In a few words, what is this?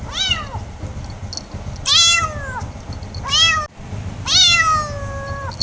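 kitten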